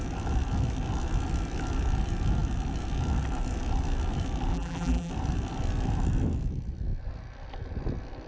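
Electric mountain bike climbing a steep paved road in turbo assist, its tyres and motor running under a heavy rumble on the camera microphone. The upper hiss drops away about six and a half seconds in.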